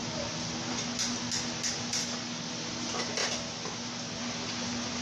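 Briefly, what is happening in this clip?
Gas stove's igniter clicking as a burner is lit.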